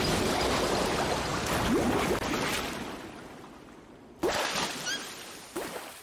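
Flood water rushing and gurgling, fading away after about three seconds, followed by a few separate splashes of water, each dying away.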